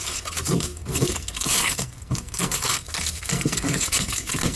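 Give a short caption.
Hands handling the plastic fittings inside a new refrigerator: the protective plastic film on the shelves rustles, and the plastic shelves and vegetable crisper drawer give irregular clicks and taps.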